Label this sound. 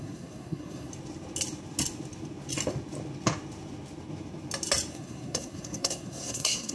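kitchen tongs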